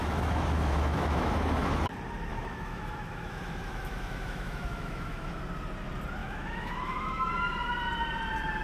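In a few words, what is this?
siren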